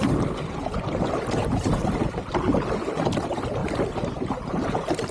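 Kayak paddle strokes splashing and gurgling through the water as the kayak is paddled hard into a headwind, with wind noise on the microphone.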